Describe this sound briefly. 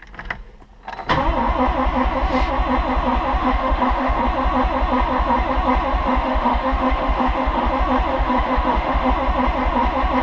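1985 Mazda RX-7's fuel-injected 13B rotary engine being cranked over by the starter with the gas pedal floored and the injector connector pulled, to clear a flooded engine.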